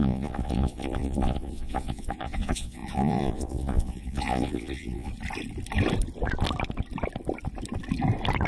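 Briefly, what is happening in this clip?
Underwater sound heard through a camera housing: muffled rushing and gurgling of water, with scattered clicks and knocks.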